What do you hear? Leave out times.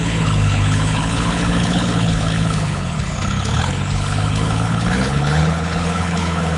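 Toyota off-road 4x4's engine labouring in low gear as it crawls up a muddy rut.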